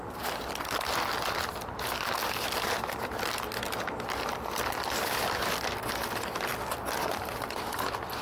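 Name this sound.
paper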